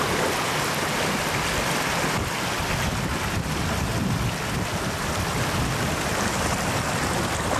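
Shallow floodwater rushing steadily over flooded ground, a continuous loud rush of running water.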